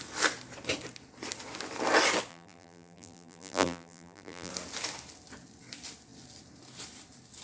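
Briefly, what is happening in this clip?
Packaging rustling and containers being handled as a delivered parcel of airbrush lacquer is unpacked. Scattered sharp clicks and knocks run through it.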